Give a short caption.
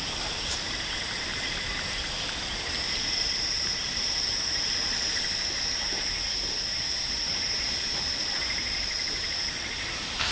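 Insects trilling: a high, steady trill that cuts out and resumes several times over a fainter pulsing trill lower down, above a steady low rumble.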